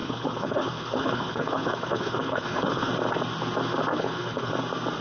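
Mooney M20C's four-cylinder Lycoming engine idling while taxiing, a faint steady low hum heard through the headset intercom, with irregular crackling clicks over it.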